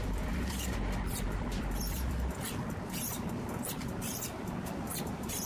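Wind buffeting the microphone with a low rumble that drops away about two and a half seconds in, over a string of short, dry, irregular rustles and clicks.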